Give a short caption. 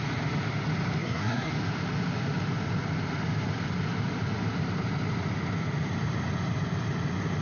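Engine-driven rice threshing machine running steadily while sheaves are fed through it, a continuous machine noise.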